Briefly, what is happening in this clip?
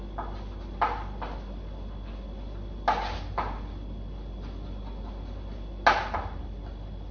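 Chef's knife chopping cooked turnip greens (cime di rapa) on a cutting board: irregular knocks of the blade striking the board, often in quick pairs.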